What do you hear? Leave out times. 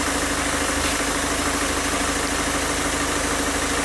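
Peugeot 1.6 HDi diesel engine idling steadily while it runs on injector cleaner fed straight into the fuel supply. The injector clatter has given way to a smoother, softer note, which the mechanic takes for the injectors being cleaned.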